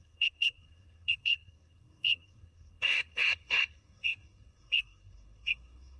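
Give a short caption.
Reyoka duck call blown to imitate a teal: five runs of rapid quacking notes.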